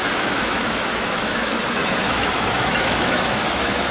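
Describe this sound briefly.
A column of ambulance vans driving slowly past one after another, their engines and tyres swelling and fading as each goes by.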